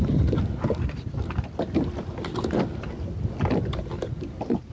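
Fishing net being hauled by hand into a small boat: scattered, irregular knocks and clicks of the net and its gear against the boat, over a low rumble.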